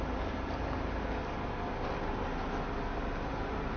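An engine running steadily, with an unchanging low drone.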